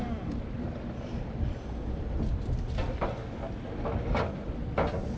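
Sportfishing boat's engine rumbling steadily, mixed with wind and sea noise, with a few short sharp knocks or splashes about two and a half to four and a half seconds in.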